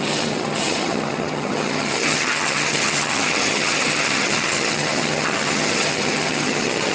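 Steady rushing roar of a large fire: an office workstation soaked in jet fuel burning with a heptane spray burner running. The noise grows louder and hissier about one and a half seconds in.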